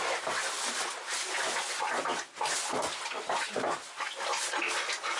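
Pigs in a barn grunting and squealing in irregular bursts, over rough rustling and splashing of feed or water.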